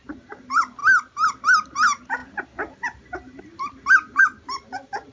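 Young puppies in a litter whining and squealing: a run of short, high, arched squeals about three a second, softer whimpers between, and two louder squeals a little past three and a half seconds in.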